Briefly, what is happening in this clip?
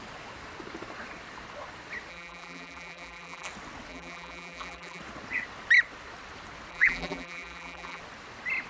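European bee-eaters calling.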